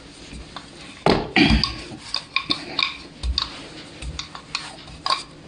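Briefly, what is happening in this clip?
Wooden rolling pin rolling out lard-layered pastry dough on a stone worktop.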